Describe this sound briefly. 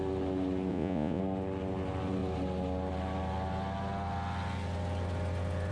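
A silage cutter and the engine driving it, running steadily while green corn stalks are fed in. The engine's drone sags in pitch and recovers several times as it takes load.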